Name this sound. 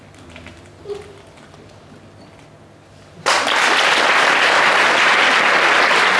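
applause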